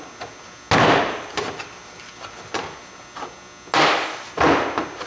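Hard plastic body panel of an ATV being forcefully slapped and knocked into its mounts by hand: three loud sharp knocks with rattling tails, and lighter taps between them.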